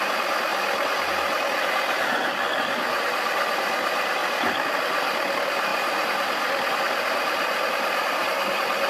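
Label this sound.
toy washing machine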